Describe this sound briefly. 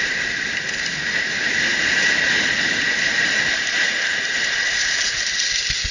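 Skis running fast on packed snow, with wind rushing over the camera microphone and a steady high whine.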